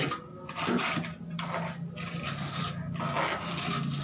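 A hand tool scraping over cement and tile in several irregular rasping strokes.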